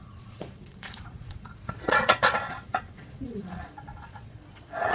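An aluminium cooking pot and its lid clattering with a metallic ring, twice: about one and a half seconds in and again near the end.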